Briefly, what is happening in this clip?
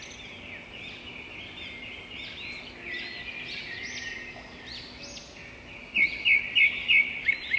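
Birds chirping and singing.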